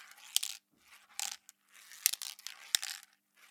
Different sounds from a spraypaint, recorded close-up with a MKH8060